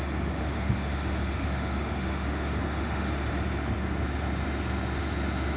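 Heavy diesel earthmoving machinery running with a steady, low engine drone.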